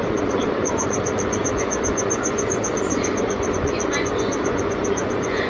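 Cricket chirping: a fast, even train of high pulses over a steady low hum and hiss.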